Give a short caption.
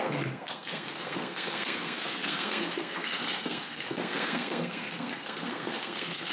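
Stiff clear plastic packaging and a vinyl case rustling and crinkling as hands work inside it, with scattered crackles and clicks throughout.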